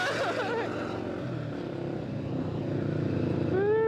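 A bus air horn blown twice: one blast is already sounding at the start and ends under a second in, and a second blast comes near the end. Each note slides up as it starts and drops in pitch as it dies away, over a steady engine and road drone.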